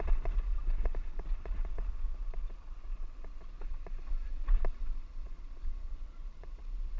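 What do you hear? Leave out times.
Wind buffeting the camera microphone in a steady low rumble, with rapid rattling knocks as the bike jolts over a rough dirt track.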